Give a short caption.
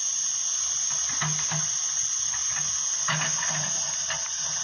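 Loud steady high-pitched hiss, with a distant backhoe loader's engine rising and falling faintly underneath as it works the ground.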